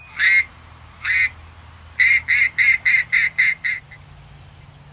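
Duck quacks: two single quacks, then a fast, even run of seven, in the pattern of a mallard hail call used to draw a retriever's eye to a mark.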